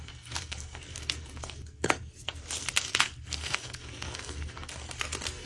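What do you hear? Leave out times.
Blocks of red-dyed gym chalk being crushed and crumbled: continuous crunching and crackling with frequent sharp snaps.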